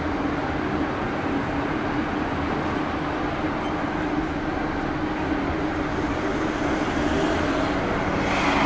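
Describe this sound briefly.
Road traffic.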